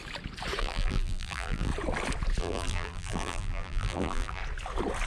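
Footsteps wading through shallow seawater over a sandy tidal flat, with irregular splashes and sloshes.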